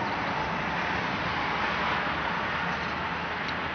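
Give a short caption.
A passing vehicle.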